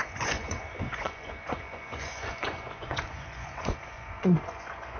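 Close-miked chewing of saucy pork ribs and rice, eaten by hand: wet mouth clicks and lip smacks scattered irregularly, with a brief hum about four seconds in.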